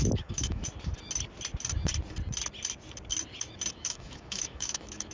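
Ratchet wrench clicking in a quick, even run, about four clicks a second, as it is swung back and forth to turn the nut on a threaded-bar puller. The puller is drawing a freed cast iron valve guide up out of the engine block.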